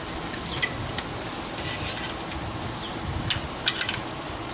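Boneless chicken and sausages sizzling on a hot charcoal grill grate, a steady hiss. Metal tongs click sharply against the grate and meat a few times as the chicken pieces are turned.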